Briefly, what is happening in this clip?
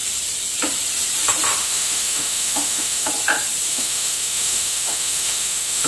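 Chopped onion, green chilli and curry leaves sizzling in hot oil in a kadai.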